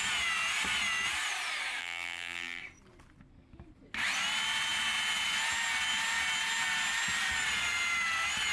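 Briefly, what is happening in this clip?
Corded drill with a masonry bit and countersink boring four holes through compressed fibre-cement sheet flooring.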